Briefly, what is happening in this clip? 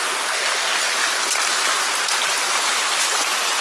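Small, shallow rocky stream babbling steadily over stones, with scattered short clicks and snaps from footsteps over stones and twigs along the bank.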